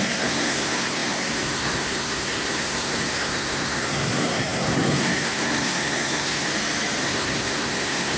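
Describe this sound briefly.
Carpet-cleaning extraction wand and hose running.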